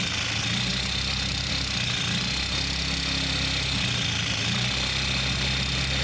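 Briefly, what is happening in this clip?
A few clicks and knocks.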